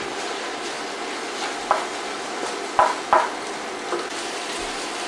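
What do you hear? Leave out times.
Shrimp and rice noodles sizzling in a hot stainless-steel wok as they are stir-fried with a wooden spatula.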